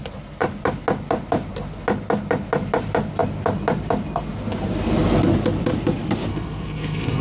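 Cleaver chopping pork head meat on a flat steel griddle: rapid, even knocks, about four to five a second, with a short metallic ring on each stroke. The chopping stops about four and a half seconds in, a few more strokes follow, and then a rush of background noise swells near the end.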